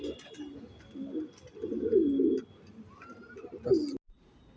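Domestic pigeons cooing: low rolling coos in three bouts, the last just before the sound cuts off suddenly near the end.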